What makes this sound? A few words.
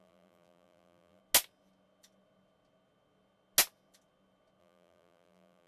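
air pistol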